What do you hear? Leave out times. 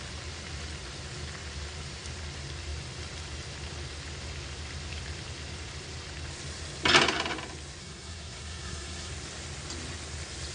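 Pakoras deep-frying in hot oil in a wok: a steady sizzle with a low hum underneath.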